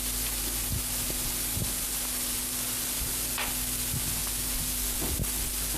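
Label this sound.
electrical hum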